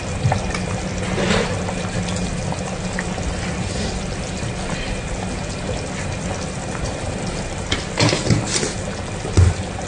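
Chili broth simmering gently in a wok on a gas stove, with a few light clicks of a spoon against the pan.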